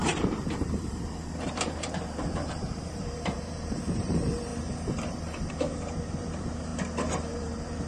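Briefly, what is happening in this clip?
L&T-Komatsu hydraulic crawler excavator working in soil: its diesel engine runs steadily under load with a hydraulic whine that comes and goes.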